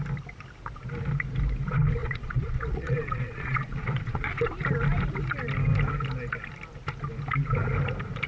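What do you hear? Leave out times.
Canoe paddle strokes in river water: the blade dipping, pulling and lifting out, with small splashes, drips and gurgling around the hull.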